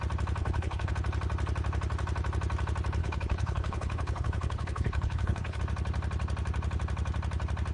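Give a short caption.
Engine of a crawler rotary tiller running steadily under load while its tines churn soil, with a fast, even pulsing.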